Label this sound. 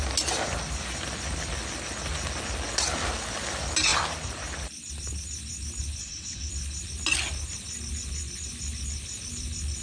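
stir-fry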